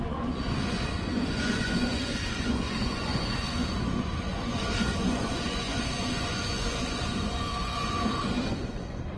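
Metra bilevel commuter train rolling past on the tracks below, its wheels giving high, drawn-out squeals over a steady rumble. The high squeal and rumble thin out near the end as the last car goes by.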